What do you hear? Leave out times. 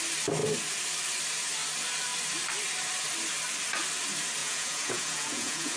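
Minced pork and shrimp paste sizzling steadily in a hot wok, with a few sharp knocks.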